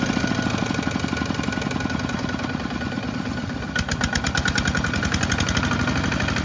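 Two-wheel walking tractor's single-cylinder diesel engine chugging hard under load, a fast, even beat of firing strokes as it hauls a loaded rice trailer through deep mud. The beat slackens slightly, then picks up sharply about four seconds in.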